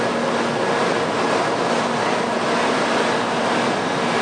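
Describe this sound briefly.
A 0 Series Shinkansen train pulling out of the station, its running noise a steady wash of rolling sound with a faint hum underneath.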